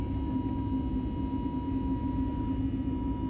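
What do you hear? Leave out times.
Airbus A320neo cabin noise during the climb after takeoff, heard from a window seat beside the engine: a steady deep rush of engine and airflow, with a steady high whine on top.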